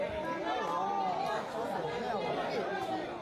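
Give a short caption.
A large crowd of spectators chattering, many voices talking and calling out at once.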